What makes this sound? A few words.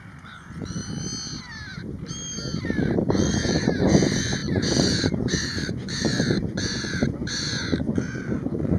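gull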